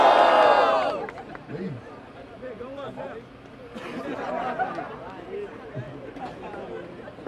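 Crowd of spectators shouting and cheering loudly, dying down after about a second into murmured chatter. The cheer is the crowd's vote: they make noise for the rapper they think won the round.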